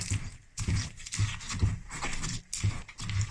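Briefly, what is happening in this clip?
Stone pestle grinding and pounding wild garlic seeds with coarse salt and oil in a stone mortar.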